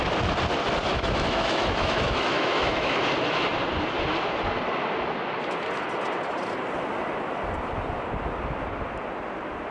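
Jet airliner engine noise slowly fading as the aircraft moves away, with gusts of wind buffeting the microphone.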